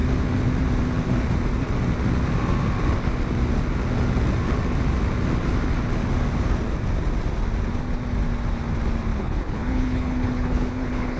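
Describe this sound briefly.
BMW G 310 GS's 313 cc single-cylinder engine running at a steady highway cruise under heavy wind rush. Its note holds level.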